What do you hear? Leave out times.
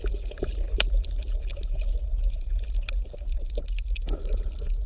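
Bubbling, gurgling water over a steady low rumble, with many small pops and clicks.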